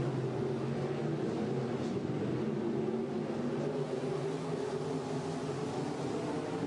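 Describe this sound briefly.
Dirt-track modified race car's V8 engine running hard at speed around the oval, loud and steady.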